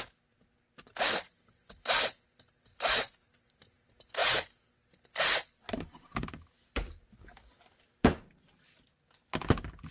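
Hand deburring tool scraping the edges of freshly drilled holes in a plastic holster shell, one short rasping stroke about once a second. Later come a single sharp click and then a run of clicks and knocks as the plastic pieces are handled.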